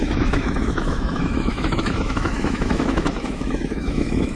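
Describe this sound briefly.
Electric mountain bike descending a dirt enduro trail: a steady low rumble of wind buffeting and tyre and frame rattle.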